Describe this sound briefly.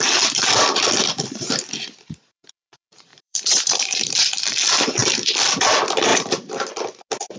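Crinkly foil card-pack wrappers and box wrapping being torn open and crumpled by hand, in three long spells of crackling with short pauses between.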